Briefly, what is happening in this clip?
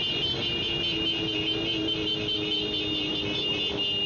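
Motorcycle engines running in road traffic, the engine note slowly rising and falling.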